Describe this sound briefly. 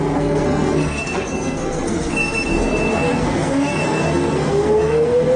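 Inside a Volvo B10M bus under way: its diesel engine runs with a steady low hum.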